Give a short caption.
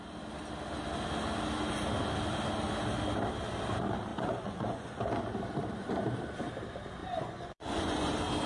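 FAUN Rotopress garbage truck at work: the engine and the continuously rotating drum give a steady hum, broken by repeated clatter and clanks as the bin lifter raises recycling bins and tips them into the drum. People's voices are heard over it.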